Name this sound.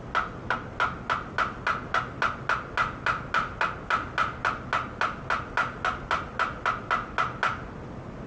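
clicks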